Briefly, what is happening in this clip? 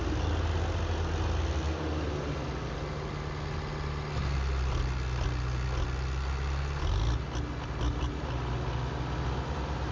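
Tractor diesel engines running hard under heavy load, straining to pull a loaded sugarcane trolley stuck in mud.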